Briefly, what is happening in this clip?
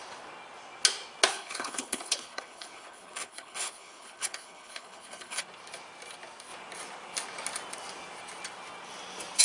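Clicks and light taps of a screwdriver working the screws of a static phase converter's sheet-metal case, with small metal-on-metal knocks.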